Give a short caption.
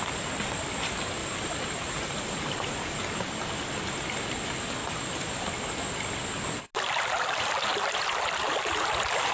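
Shallow river water flowing.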